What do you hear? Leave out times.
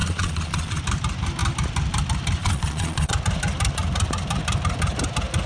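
Antique engine running with a rapid, even exhaust beat over a low rumble.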